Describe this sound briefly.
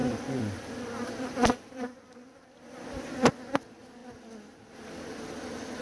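Honey bees buzzing steadily around exposed comb, their pitch wavering up and down as individual bees fly close. A few sharp taps or knocks cut through the buzz.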